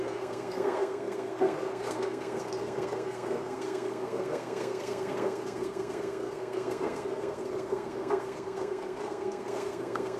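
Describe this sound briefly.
Electric-motor, belt-driven #32 meat grinder running steadily with a constant hum while grinding cubed pork shoulder, with scattered light clicks.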